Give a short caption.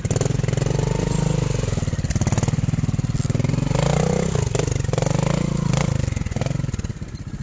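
Trials motorcycle engine running at low revs and blipped repeatedly in short bursts of throttle as the bike picks its way over rocks and a log, with a few sharp spikes of sound along the way.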